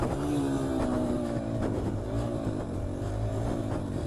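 Dirt bike engine running under load while being ridden, its pitch dropping and climbing several times as the throttle is rolled off and on. A few short knocks sound over it.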